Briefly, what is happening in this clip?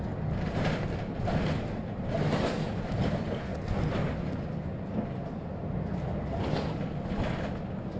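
Scania L113CRL single-deck bus heard from inside the passenger saloon on the move: its diesel engine running under way.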